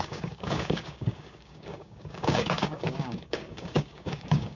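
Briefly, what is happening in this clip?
Plastic and cardboard packaging being handled and opened: irregular crinkling and rustling with scattered knocks.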